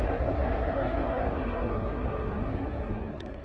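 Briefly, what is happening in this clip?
Embraer E175 regional jet's twin GE CF34-8E turbofans on departure: a loud jet roar with a high fan whine that slowly falls in pitch as the aircraft passes.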